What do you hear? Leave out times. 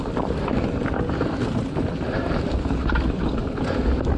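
Full-suspension mountain bike rolling over rocky trail, heard from the rider's chest: a continuous clatter of tyres knocking on rocks, the chain slapping and the frame rattling.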